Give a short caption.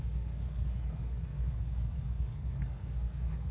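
Wind buffeting the microphone: a loud, low, unsteady rumble with no distinct engine or fan tone.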